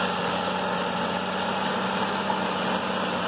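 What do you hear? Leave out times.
Caterpillar D6R LGP crawler dozer's diesel engine running under load as it drives and pushes dirt with its blade.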